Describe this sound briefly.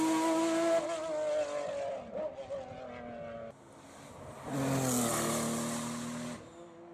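Hillclimb race cars driven hard uphill one after another, engines revving high and falling in pitch through gear changes and lifts. There are about five separate short runs, each cutting off abruptly.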